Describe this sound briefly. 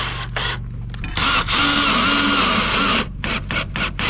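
Power drill running in bursts.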